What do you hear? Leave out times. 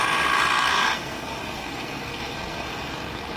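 Ryobi belt-and-disc sander running steadily.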